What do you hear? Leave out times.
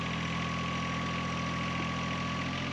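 An engine running steadily at idle.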